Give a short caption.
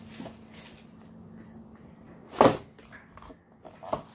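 Plastic shrink wrap being picked at, torn and peeled off a cardboard board-game box, crinkling and crackling in irregular spurts.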